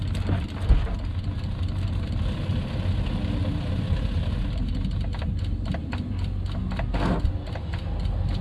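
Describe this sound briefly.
Small 12 V diaphragm water pump, the new SHURflo replacement, running steadily with a low hum and rapid chatter as it pumps water through a test hose rig and builds pressure. A few sharp knocks come from the fittings being handled.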